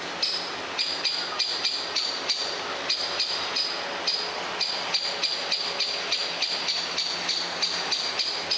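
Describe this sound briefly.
Great spotted woodpecker alarm call.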